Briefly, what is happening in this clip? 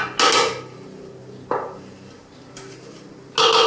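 Spatula scraping crushed ice and coffee mix down the inside of a stainless-steel Thermomix mixing bowl: a few separate scrapes and knocks.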